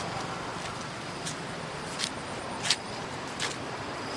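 Steady outdoor background noise broken by four sharp clicks, the loudest about two and a half seconds in.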